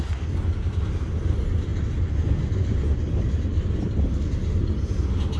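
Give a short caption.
Norfolk Southern freight train's gondolas and flatcars rolling past on the rails, a steady low rumble.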